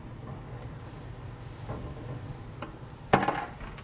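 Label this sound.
grill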